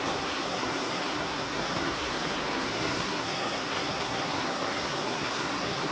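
Rushing whitewater of a river's standing surf wave, a steady, even noise of turbulent water; it cuts off abruptly near the end.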